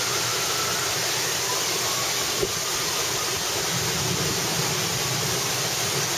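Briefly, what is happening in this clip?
Heavy wind-driven rain and strong wind in a severe thunderstorm: a loud, steady rush.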